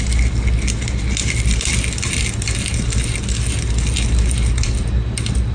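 Plastic rotary coax cable stripper spun around a coax cable, its blades scoring the jacket and braid: faint, scattered clicks and light scraping.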